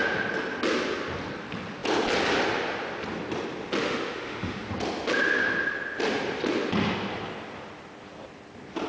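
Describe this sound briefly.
Squash rally.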